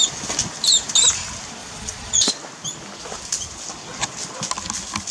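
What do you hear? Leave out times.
Dry grass and leaves rustling and crackling, with a few sharp knocks.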